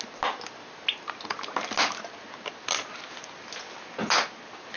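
Sunflower oil being poured from a bottle into a multicooker's nonstick bowl, with scattered light clicks and taps of the bottle being handled; the loudest is a short knock about four seconds in.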